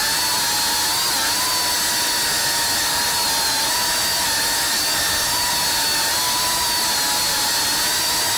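FPV quadcopter's motors and propellers running steadily, a high whine over a loud rush of propeller noise, the pitch wavering slightly a few times.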